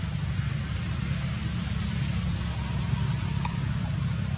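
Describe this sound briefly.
Steady low rumble of outdoor background noise with an even high hiss, and a few faint short whistled chirps now and then.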